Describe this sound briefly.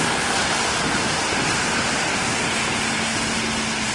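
Wind buffeting the microphone over the steady rush of choppy sea surf.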